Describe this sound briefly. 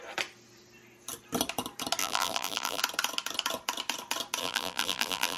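Metal spoon stirring powder into water in a glass mason-jar mug, clinking rapidly and continuously against the glass.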